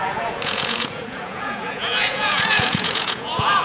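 Players' voices calling out across an outdoor football pitch, with two short dull thumps about three seconds in.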